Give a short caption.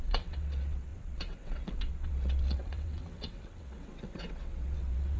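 Steel ATV plow mount bracket and its bolts clinking and knocking against the frame as they are held up and lined up by hand, a few sharp metal clicks spread through, over a steady low rumble.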